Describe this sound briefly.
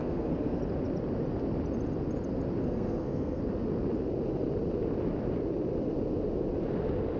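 Loud, steady wind noise on an action camera's microphone, from the rush of air past a paraglider in flight.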